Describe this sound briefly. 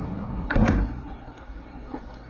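Sliding side door of a Ford Transit Custom van.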